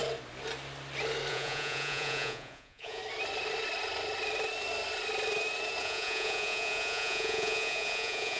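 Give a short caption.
Dekton cordless drill turning a hole saw through a galvanized steel channel.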